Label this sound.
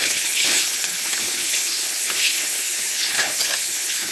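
frying meat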